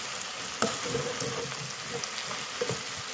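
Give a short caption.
Potatoes and sliced mushrooms frying in oil in a pan, a steady sizzle.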